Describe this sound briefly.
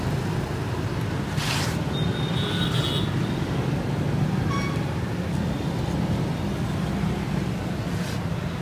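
Steady low rumble of street traffic.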